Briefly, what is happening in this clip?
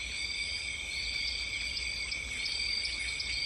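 Chorus of insects: several steady high trills.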